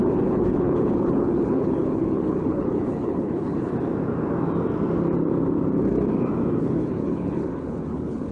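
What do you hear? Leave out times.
Honda Forza 350 scooter's single-cylinder engine running under the rider, with road and wind noise. The engine note fades as the scooter slows in traffic.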